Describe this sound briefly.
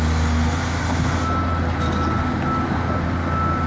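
Demolition excavator's diesel engine running steadily, a low drone, with a few light knocks and a faint thin high tone.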